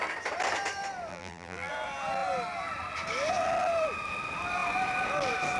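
Roller coaster riders screaming and yelling on a drop, several voices at once, with long held screams from about halfway through, over the rush of wind and ride noise.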